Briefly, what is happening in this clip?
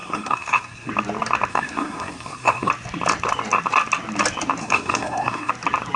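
Small model steam engine with a double-acting cylinder running an Erector set build, giving a fast, continuous clicking clatter of its exhaust and metal gearing.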